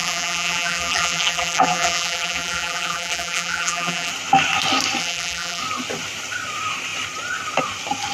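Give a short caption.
Hot oil sizzling around deep-fried sabudana vadas as they are lifted out, the sizzle slowly dying down. A few sharp clicks of a utensil against the pan sound through it.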